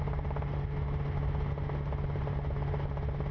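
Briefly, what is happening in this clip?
Rotorway 162F kit helicopter in forward flight: a steady drone of its flat-four engine and rotor.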